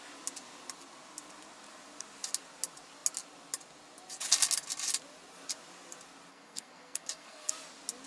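Scattered light clicks and taps of small wooden branch slices being handled and set down on a wooden tabletop, with a quick cluster of louder clicks about halfway through.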